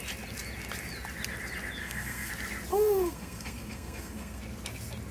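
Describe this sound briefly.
Dachshund puppies playing in grass.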